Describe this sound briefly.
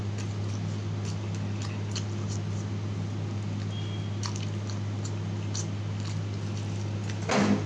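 Metal spoon and fork clinking and scraping against a plate while eating rice and fried chicken: scattered sharp clinks.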